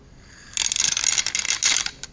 bonifazius, bürknerstr. - abacus
16.02.2009 14:15 alter abakus aus draht und holz / old abacus made of wires and wood